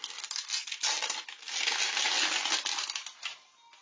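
Clear plastic surprise-egg capsule handled and shaken, with small plastic toys rattling and clattering inside. The clatter is loud and dense and stops about three and a half seconds in.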